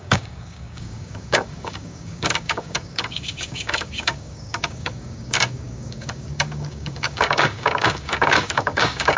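Feet in sneakers stepping and bouncing on a plywood tabletop resting on a wooden folding sawhorse, with irregular sharp knocks and clicks as the top and legs take a person's full weight. The knocks are sparse at first and come thick and loudest in the last third.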